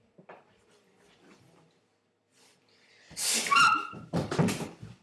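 Play-fight scuffle close to the microphone: a loud rush of rustling clothing and flailing arms with a short high yelp about three and a half seconds in, followed by several quick thumps.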